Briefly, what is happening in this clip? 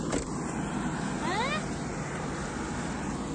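An engine running steadily with a low hum.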